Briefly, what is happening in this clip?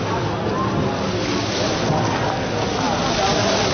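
Busy market chatter, many voices overlapping.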